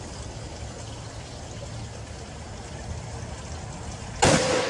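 A single rifle shot about four and a half seconds in: a sharp crack followed by about a second of echo trailing off. Before it only a steady faint background hiss.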